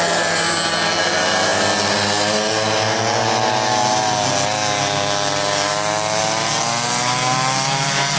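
Several small two-stroke engines on vintage racing karts howl past together. Their overlapping notes dip in pitch around the middle and climb again as the drivers get back on the throttle.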